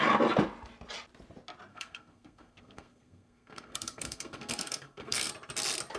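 Small screwdriver driving screws to fix a fan bracket to a metal drive cage: a short clatter of handling near the start, then from a few seconds in, a run of scratchy rasps and clicks as the screws are turned.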